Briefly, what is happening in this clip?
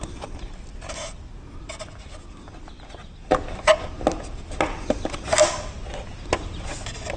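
Scattered sharp clicks and taps with faint rubbing: hands handling a small plastic RC crawler truck and its radio.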